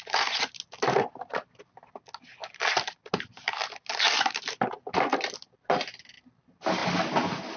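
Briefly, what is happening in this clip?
Foil-wrapped trading card pack and its cardboard box being torn open by hand.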